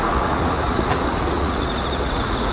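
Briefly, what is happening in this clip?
Cicadas droning steadily, a faint high pulsing trill that swells and fades, over a low outdoor hiss.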